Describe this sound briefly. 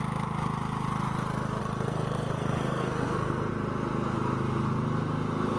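Craftsman riding lawn tractor with a hydrostatic transmission, its engine running steadily as it is driven through snow and mud.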